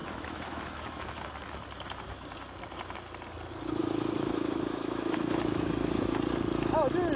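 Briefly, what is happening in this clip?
Motorcycle engine heard from on board on a dirt road.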